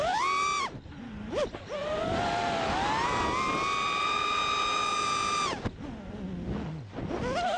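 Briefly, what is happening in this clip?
FPV freestyle quadcopter's electric motors and propellers whining, the pitch rising and falling with the throttle.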